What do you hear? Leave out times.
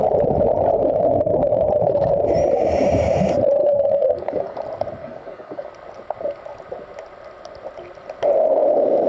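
Scuba diver breathing underwater through a regulator.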